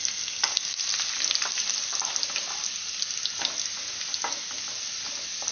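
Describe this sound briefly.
Dried red chillies, cumin seeds and garlic sizzling in hot oil in a kadai, the tempering (vaghar) stage of an Indian curry.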